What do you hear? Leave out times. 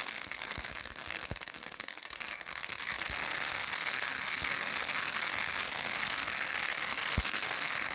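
Flame of Thrones finale fountain firework: a steady hiss of the spark jets.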